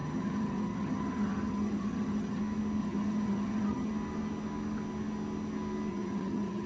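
Electric lift motor of a Premier Mounts cabinet TV lift running as the lift lowers, a faint steady hum.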